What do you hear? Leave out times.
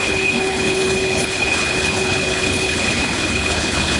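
Coal train hopper cars rolling past on steel rails, their wheels squealing in steady high-pitched tones over the continuous rumble of the wheels on the track.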